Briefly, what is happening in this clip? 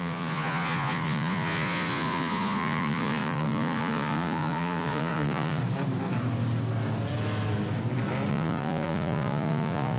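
Several unlimited banger race cars' engines running and revving together, their pitch rising and falling, with tyres skidding as the cars slide through the bends.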